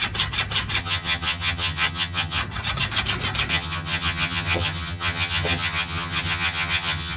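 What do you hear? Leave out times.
Electric flopping-fish cat toy running.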